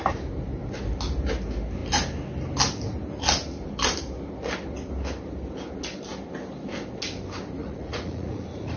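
A person chewing crunchy raw vegetables with the mouth close to the microphone: a series of crisp crunches, loudest from about one and a half to three and a half seconds in, then softer ones.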